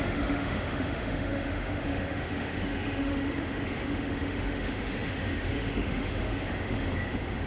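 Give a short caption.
Freight train of autorack cars rolling past, its steel wheels rumbling on the rails with sharp clacks over the rail joints.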